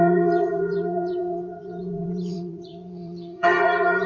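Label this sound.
church bell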